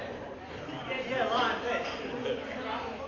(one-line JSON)
{"title": "Knightshayes Court, Tiverton, UK - Knightshayes Court canteen", "date": "2017-09-06 11:05:00", "description": "This recording was made in the stables cafe at Knightshayes Court. The canteen was about half full. Recorded on a Zoom H5", "latitude": "50.93", "longitude": "-3.48", "altitude": "155", "timezone": "Europe/London"}